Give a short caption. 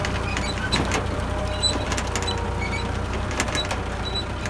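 Massey Ferguson 385 tractor's four-cylinder diesel engine running steadily as it pulls a zero-till seed drill, with irregular clicks and knocks from the drill's metal parts working the soil.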